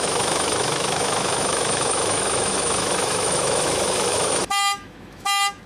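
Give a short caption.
Fire department rescue helicopter hovering low overhead.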